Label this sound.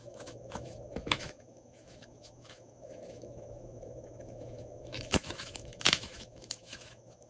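slime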